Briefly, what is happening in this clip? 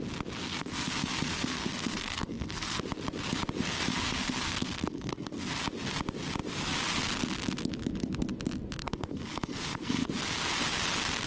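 1.4G fireworks cake 'Neon to Crackling Flower' firing shot after shot. Runs of sharp pops and reports alternate with a dense hiss of crackling stars.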